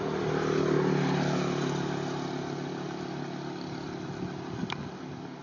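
A motor vehicle's engine passing along the road, growing to its loudest a second or two in and then slowly fading. A short click about four and a half seconds in.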